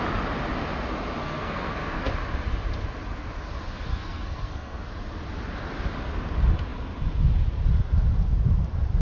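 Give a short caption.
Wind buffeting the microphone of a camera on a moving bicycle, a gusty low rumble throughout.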